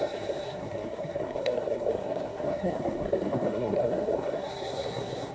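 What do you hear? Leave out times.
Scuba diver breathing through a regulator underwater.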